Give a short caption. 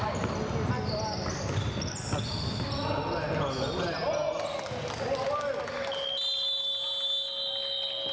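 Indoor basketball game sounds in a large echoing gym: players' shouts and calls mixed with a basketball bouncing on the hardwood floor.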